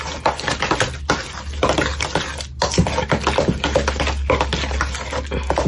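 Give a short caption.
Metal spoon stirring and mashing a thick baked-potato and cheese filling in a bowl, with rapid clicks and scrapes against the bowl.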